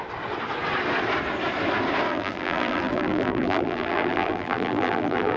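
Royal Netherlands Air Force F-16 fighter's jet engine heard from the ground during a display pass: a loud, steady jet noise with no let-up.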